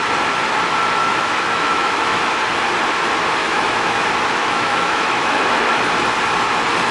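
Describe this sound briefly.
Interior noise of a JR 205 series 600 subseries electric train: a steady rumble and hum with a steady high whine over it.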